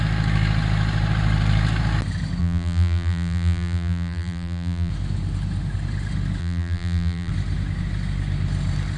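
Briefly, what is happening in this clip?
Kubota RT120 single-cylinder diesel engine of a rice-sack carrier running steadily under load as the machine moves across the field.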